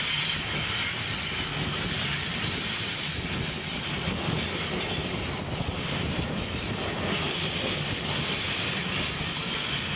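Amtrak Superliner bilevel passenger cars rolling past on curved track, wheels on rail rumbling and clattering under several thin, steady high-pitched squeals from the wheels on the curve.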